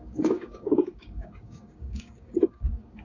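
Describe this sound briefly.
Guinea pigs chewing fresh potted grass.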